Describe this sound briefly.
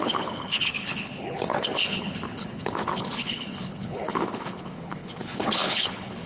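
Tennis rally on a hard court.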